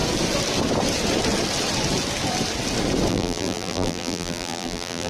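Heavy rain pouring onto wet stone paving, a steady downpour with a few short low thumps mixed in.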